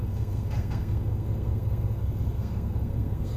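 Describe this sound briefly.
Cummins ISM inline-six diesel of a Neoplan AN440 transit bus idling, a steady low rumble heard from inside the passenger cabin.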